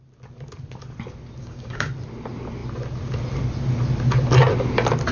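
Plastic 8-pin PCIe power connectors being handled and pushed against a graphics card's power sockets: rubbing and scraping with a few sharp clicks, most clearly twice. It starts almost silent and grows louder about half a second in.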